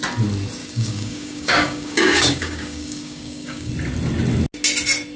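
Crisp baked phyllo (baklava yufka) börek crust crackling and crunching under a knife, in a few short strokes with a louder cluster near the end.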